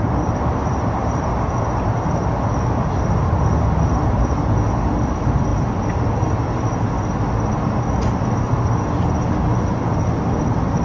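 A steady high-pitched trill running unbroken over constant low background noise, with one faint click about eight seconds in.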